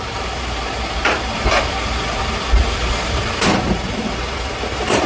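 A few short, sharp knocks and clatters of kitchen things being handled, the loudest about three and a half seconds in, over a low steady hum.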